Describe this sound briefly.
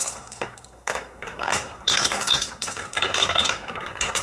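Glass marbles rolling through wooden Cuboro marble-run blocks and clattering into a pile of other glass marbles: a dense, continuous clicking of glass on wood and glass on glass.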